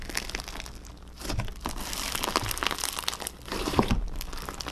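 Clear, honey-coloured jelly cube slime being squeezed and pressed by hand. It gives a dense run of small crackles, pops and crunches as the trapped air bubbles and sponge jelly cubes are squashed.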